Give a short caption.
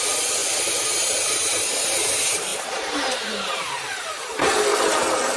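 DeWalt abrasive chop saw cutting through steel.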